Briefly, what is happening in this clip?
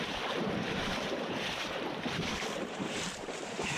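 Wind buffeting the microphone, with water sloshing underneath in an uneven rush.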